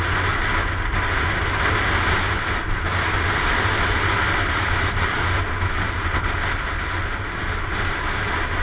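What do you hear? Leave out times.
Wind buffeting a bicycle-mounted camera's microphone, with tyre rumble on asphalt as the bike rolls along a paved road, and a few knocks from bumps.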